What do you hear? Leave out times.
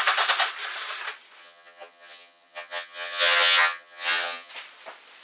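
Ryobi cordless driver running in several short runs with a steady whine, driving screws into the plastic internal mudguard, among clicks and knocks of the plastic parts being handled.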